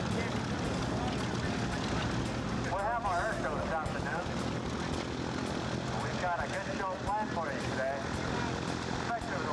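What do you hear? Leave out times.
B-25 Mitchell bomber's twin radial engines running steadily as it taxis past.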